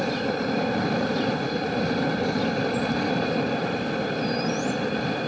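Propane burner running steadily under a large aluminium pot, heating water for scalding chickens: an even, unbroken rush of noise with a faint steady hum.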